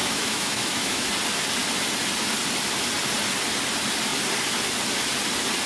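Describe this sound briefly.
Small waterfall pouring over a rock ledge into a shallow pool: a steady, even rush of falling water, mostly hiss with little deep rumble.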